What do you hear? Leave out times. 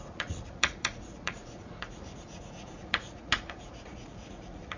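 Chalk writing on a blackboard: faint, irregular sharp taps and short scratches as a line of words is chalked up.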